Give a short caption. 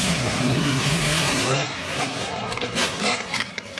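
Several off-road dirt bikes racing past on a trail, engines revving up and down.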